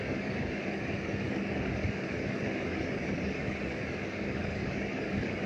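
Steady rushing noise with a faint low hum, unchanging throughout.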